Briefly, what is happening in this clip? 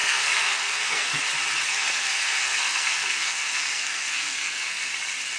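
Boiled potato pieces sizzling as they fry in hot oil in a metal kadai, turned now and then with a metal spatula that clicks against the pan.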